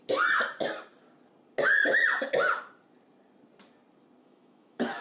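Person coughing hard in three fits, with voice in the coughs, set off by a mouthful of dry ground ginger powder catching in the throat.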